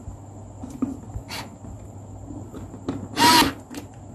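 Cordless drill-driver running briefly, for about half a second a little past the middle, driving down the terminal screw of a miniature circuit breaker to clamp a wire. A few faint clicks of the wire being handled come before it.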